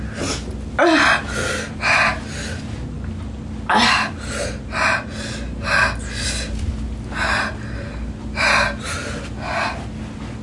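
A woman gasping and breathing hard in short, noisy breaths, about one or two a second, with sniffs. Her mouth is burning from the Paqui One Chip Challenge chili chip. The loudest gasp, about half a second in, carries a brief voiced 'ah'.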